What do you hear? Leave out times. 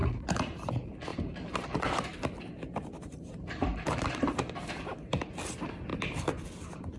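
Hands squishing and pressing slime in a plastic tub, giving scattered sticky clicks and pops.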